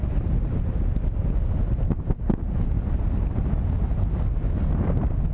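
Airflow of paragliding flight buffeting the camera's microphone: a loud, steady low rumble of wind noise, with a few brief clicks at the start and around the middle.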